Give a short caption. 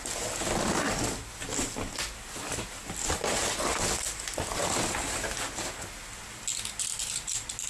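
Cardboard packaging and the IKEA Skadis pegboard inside it being handled during unboxing.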